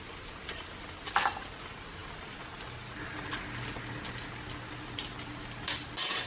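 Ceramic dishware clinking on a kitchen counter: a light clink about one and a half seconds in, then two sharp, ringing clinks near the end, over a low steady hum.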